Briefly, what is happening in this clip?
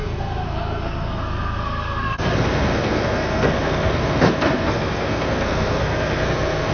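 Street ambience of vehicles running and traffic noise, a steady low rumble, with indistinct voices.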